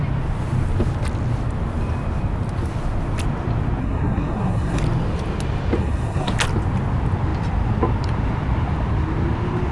De Berlagebrug, Amsterdam, Nederland - Na de brug.../ After the bridge...
(description in English below)
Er is veel verkeer op de Amsterdamse Berlagebrug. Nadat we via de brug het water waren overgestoken, gingen we via een trap richting de steiger aan het water, hier zit een roeivereniging. Het geluid verandert snel van zeer luidruchtig naar rustig waarbij voornamelijk het geluid van het water en de wind te horen zijn. In de verte is het verkeer van de brug nog wel hoorbaar.
There's a lot of traffic on the Berlage bridge in Amsterdam. After we passed the bridge we went downstairs towards the wharf, there's a rowing club. The sound changes quickly from an uproar to a stillness environment with only the sound of the water and the wind. You can hear the traffic from a distance.
Amsterdam, The Netherlands, 20 September, 16:00